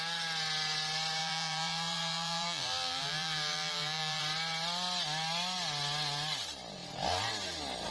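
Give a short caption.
Two-stroke petrol chainsaw running under load as it saws through a thick log.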